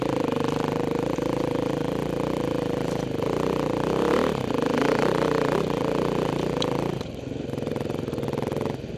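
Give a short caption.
Several off-road dirt-bike engines running at low speed, their revs swelling and falling unevenly as the bikes pick their way up a forest trail.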